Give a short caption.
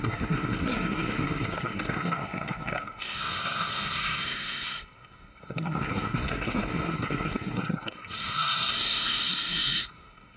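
Scuba regulator breathing underwater. Four short hissing inhalations through the demand valve alternate with longer gurgling rushes of exhaled bubbles.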